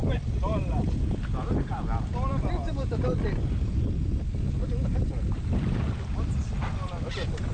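People talking over a steady low rumble on a small motorboat at sea.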